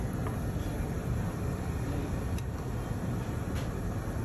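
Steady rushing noise of the ventilation at a tabletop yakiniku grill, with two light clicks in the second half.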